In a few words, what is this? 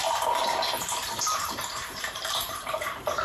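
liquid pouring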